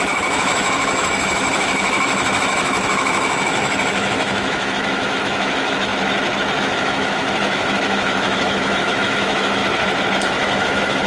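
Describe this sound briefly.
Kearney & Trecker 2HL milling machine with its universal head running a solid carbide end mill across cast iron pads.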